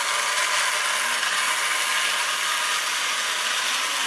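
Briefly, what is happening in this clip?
Model railway trains running on the layout: the steady whir of small electric locomotive motors with wheels rattling along the track.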